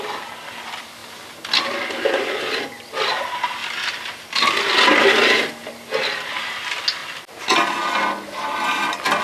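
A flat steel spatula stirring and scraping wet sugar and water around a metal kadai, in separate swishing, scraping strokes with a few sharp clinks against the pan, the loudest about halfway through. The sugar is being dissolved to make chasni, the sugar syrup for gulab jamun.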